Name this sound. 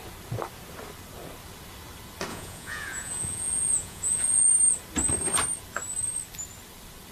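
marmoset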